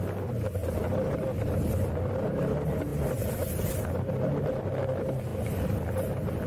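ATV engine running steadily as the quad drives through a shallow river, with water splashing and hissing around the wheels, loudest about three and a half seconds in.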